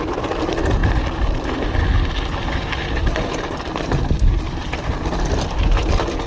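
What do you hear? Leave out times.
Orbea Alma mountain bike ridden over a very rocky trail: tyres crunching and knocking over rocks and the bike rattling, with wind rumbling on the camera microphone.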